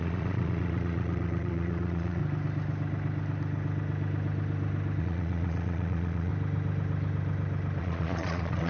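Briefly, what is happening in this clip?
Tractor engine running steadily.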